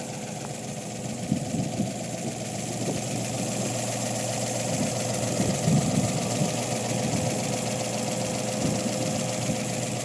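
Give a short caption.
1959 Ford Fairlane 500's engine idling steadily with the hood open.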